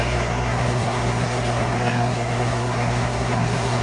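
Steady low electrical hum of background equipment with a fainter, higher steady tone above it, unchanging throughout.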